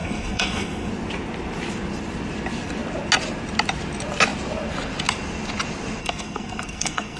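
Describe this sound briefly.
Butter being spread over rolled dough with a silicone spatula on a glass tray: scattered light clicks and taps.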